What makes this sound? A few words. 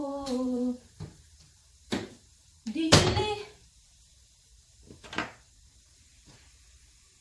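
voice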